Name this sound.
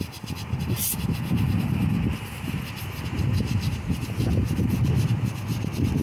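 rag wiping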